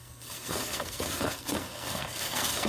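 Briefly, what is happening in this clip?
Blister-carded Hot Wheels cars being handled and shuffled: cardboard backing cards and plastic bubbles clicking and crinkling. A few sharp clicks come first.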